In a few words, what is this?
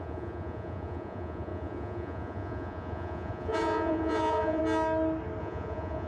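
train horn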